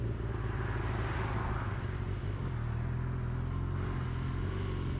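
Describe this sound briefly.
Kawasaki Ninja ZX-10R's inline-four engine running steadily under way.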